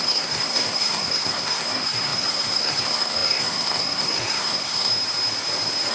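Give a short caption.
A steam tug's reciprocating steam engine turning over on steam piped in from a boiler on the quayside: a continuous loud hiss with a steady high-pitched tone running through it.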